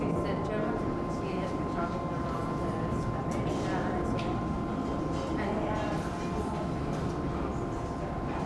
Central, Berlin Mitte - yard ambience
Hinterhof, entrance area of Central cinema
(Sony PCM D50)